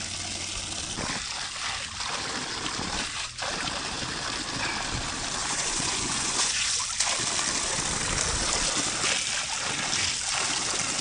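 Water pouring steadily from a brass tap on an outdoor stone fountain left running open, splashing into the stone basin below. The splashing grows louder about halfway through.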